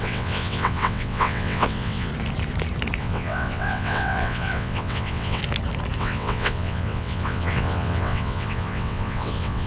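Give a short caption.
A group of cats eating cooked rice from a metal tray: scattered sharp clicks and small chewing noises over a steady low background noise.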